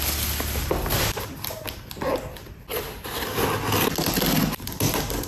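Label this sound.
plastic wrapping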